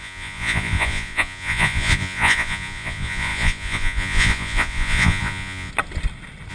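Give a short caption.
Cube LTD Pro hardtail mountain bike ridden fast over dirt singletrack: tyres rumbling on the ground, with frequent sharp clicks and rattles from the bike over rough ground.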